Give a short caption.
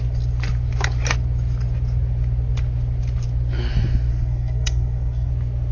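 Scattered light metallic clicks and taps.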